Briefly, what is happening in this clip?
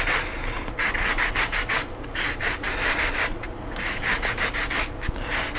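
Sanding block rubbed back and forth over an orange plastic model-rocket nose cone in quick repeated strokes, taking a little off its diameter to ease a fit that is too tight.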